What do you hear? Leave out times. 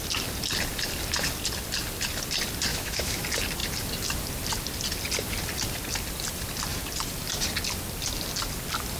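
Wild boar chewing and crunching food as it forages with its head to the ground.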